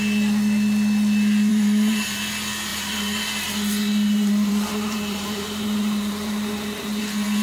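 Concrete poker vibrator humming at one steady pitch while it compacts freshly poured concrete in the barrel piles. Its note breaks off briefly about two seconds in and dips a couple of times near the end.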